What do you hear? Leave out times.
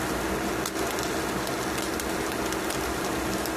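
A grill or oven running with a steady hum, and a salmon fillet on foil crackling as it cooks, with scattered sharp pops from the fat.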